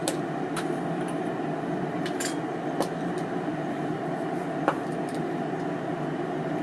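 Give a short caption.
Scattered light metallic clicks and clinks from small metal parts of an ABU Ambassadeur 2500C baitcasting reel being handled.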